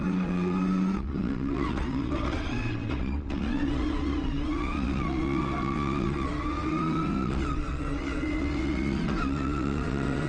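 BMW E36 M3 straight-six engine driven hard, heard from inside the cabin: the revs climb and drop back several times as the car goes through the gears and lifts for the road.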